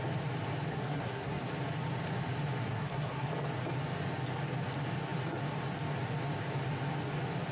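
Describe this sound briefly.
A steady low machine hum with faint, irregular small clicks of Thai pea eggplants being picked off their stems by hand.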